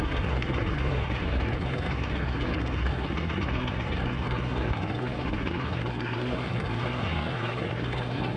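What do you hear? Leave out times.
Dodge Charger Scat Pack's 392 (6.4-litre) HEMI V8 idling steadily through an exhaust with the mid-mufflers deleted.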